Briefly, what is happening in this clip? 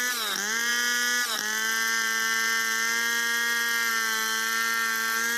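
Stihl two-stroke chainsaw running at full throttle while ripping lengthwise through a log.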